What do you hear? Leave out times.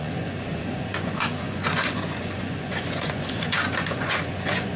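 Plastic mailer bag and packaging being handled.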